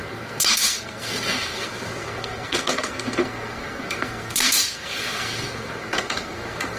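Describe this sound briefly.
Pneumatic brad nailer driving 1¼-inch galvanized brads into the bat house's wooden front panels.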